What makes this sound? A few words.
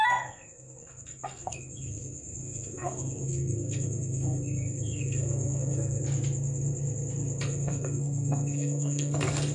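rooster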